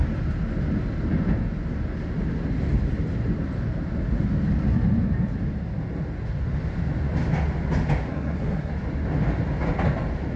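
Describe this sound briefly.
Moderus Alfa HF07DC low-floor tram running along its line, its wheels rumbling steadily on the rails.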